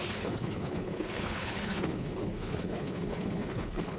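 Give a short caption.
Airflow rushing over the canopy of a Swift aerobatic glider low on approach.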